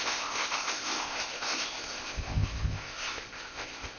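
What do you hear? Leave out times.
Aluminium foil crinkling and rustling as it is pressed and crimped down over a baking tray, with a pigeon or dove cooing.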